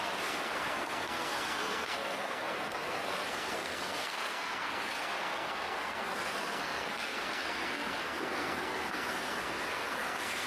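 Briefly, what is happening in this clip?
Ice hockey practice on the rink: a steady hiss of skate blades scraping and carving across the ice, with a few faint clacks of sticks and pucks.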